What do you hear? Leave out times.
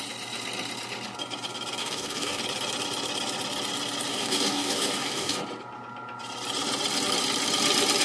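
A bowl gouge making light blending cuts on the outside of a spinning green-wood bowl blank on a lathe: a steady, rapid fine chatter over the lathe's steady hum.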